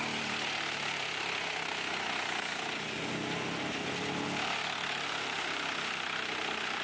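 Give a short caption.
Truck-mounted wood chipper running loudly while a crane grapple feeds it brush and branches.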